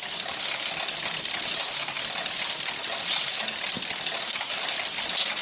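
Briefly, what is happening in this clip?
Homemade water printer running: a steady splashing hiss of falling water, with faint scattered clicks.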